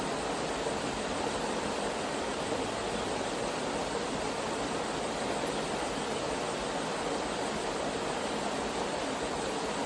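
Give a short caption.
Small hot-spring waterfall splashing steadily into a rock pool, a constant rush of falling water.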